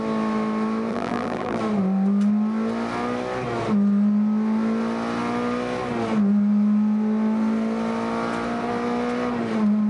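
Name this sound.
car engine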